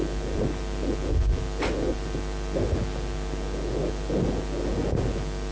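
Steady electrical mains hum with scattered soft knocks and one sharp click about one and a half seconds in.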